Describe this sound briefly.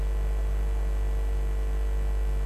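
Steady low electrical hum, mains hum in the recording, with a few faint steady higher tones over it and no change throughout.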